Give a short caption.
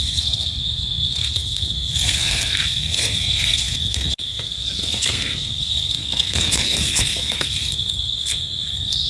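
Insects trilling steadily in one high, unbroken tone, with scattered small crackles and scrapes from dry leaf litter and a knife trimming mushroom stems.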